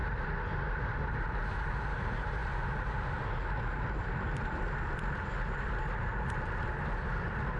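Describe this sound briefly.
Steady wind rushing over the microphone of a camera mounted on a racing bicycle moving at about 23 to 29 mph, mixed with tyre noise on the road.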